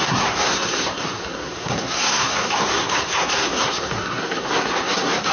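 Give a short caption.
Fillet knife sawing back and forth between a walleye fillet's skin and flesh and scraping on the table top as the fillet is skinned.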